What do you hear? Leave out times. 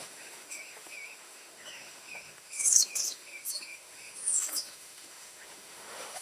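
Birds calling.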